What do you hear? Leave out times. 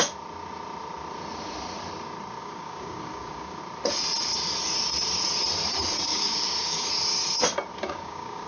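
Pneumatic vacuum suction gripper on a robot arm.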